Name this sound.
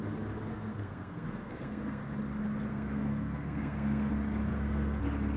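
rumble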